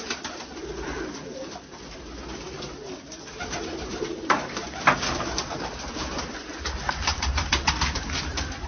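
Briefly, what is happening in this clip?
Fancy pigeons cooing in their loft.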